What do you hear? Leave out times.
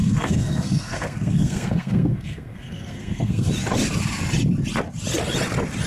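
R/C monster truck driving on a dirt track, its motor whining up and down as the throttle changes, with a few sharp knocks from the truck bouncing on the dirt.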